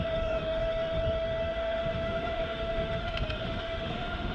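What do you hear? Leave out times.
Wind rushing over a bike-mounted GoPro's microphone while riding.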